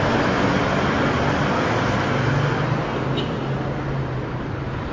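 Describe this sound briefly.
Street traffic: motor vehicles running and passing, with a steady rumble of engines and tyres.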